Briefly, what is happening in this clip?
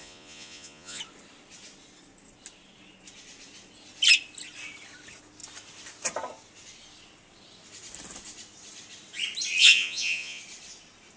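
Budgerigars chirping in short, scattered calls.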